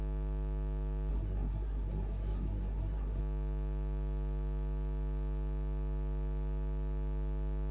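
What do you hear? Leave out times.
Steady electrical mains hum at about 50 Hz with its overtones, unchanging throughout.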